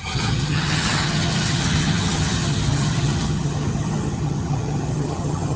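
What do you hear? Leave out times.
Ocean surf breaking on the beach close by.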